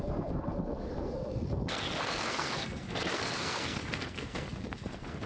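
Wind buffeting the microphone over mountain-bike tyres rolling on a rocky dirt trail. For the first two seconds a low rumble dominates. It then cuts abruptly to a brighter hiss with light crackling from gravel under the tyres.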